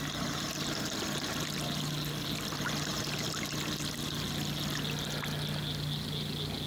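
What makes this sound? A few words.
duck decoy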